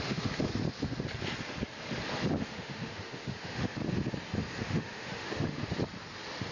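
Strong gusty wind buffeting the microphone over the rush of rough, choppy waves breaking at the shore.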